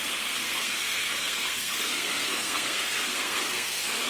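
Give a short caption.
High-pressure water jetter lance blasting water across a concrete floor and steel channel drain grates: a loud, steady hiss of spray.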